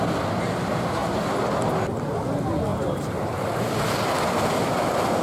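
Wind blowing across the camera microphone with sea noise beneath, a steady rushing that grows louder near the end.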